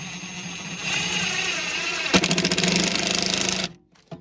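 Cordless impact driver driving a screw into a sheet-metal panel: the motor spins up, strains louder as the screw bites, then hammers rapidly as it tightens, and stops sharply about three and a half seconds in.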